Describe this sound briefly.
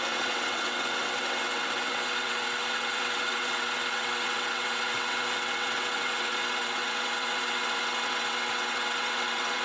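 Mini milling machine running steadily, its spindle motor whining as a small end mill cuts a shallow groove in a metal jaw piece on a light pass of about 5 thou.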